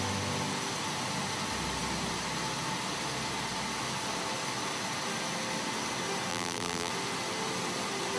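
Steady machining noise from a CNC turn-mill machine's cutter working a steel diesel crankshaft under flood coolant, an even whooshing whir with a low hum that fades out about four seconds in.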